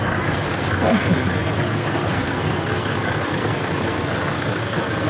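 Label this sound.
vehicle engine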